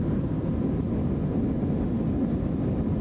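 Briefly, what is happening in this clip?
Airbus A320's jet engines at take-off and climb thrust, heard from inside the cabin as a loud, steady low rumble.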